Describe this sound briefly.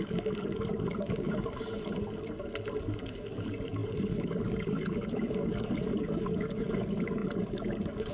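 Underwater sound picked up by a camera moving through the sea: a steady low rumble with bubbling water.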